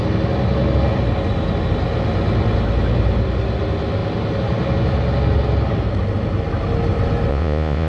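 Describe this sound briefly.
City bus driving, heard from inside the passenger cabin: a steady low engine and road rumble with a constant hum.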